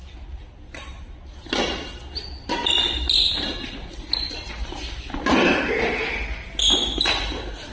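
Badminton rackets striking the shuttlecock in a doubles rally, about five sharp hits over several seconds, each ringing on in a large hall. Short high squeaks of court shoes on the hard floor come between the hits.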